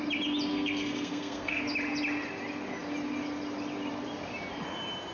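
Recorded birdsong played through the loudspeakers of an artificial 'tweet tree': short chirps and trills repeating in quick groups. Under it runs a steady low hum that stops about four and a half seconds in.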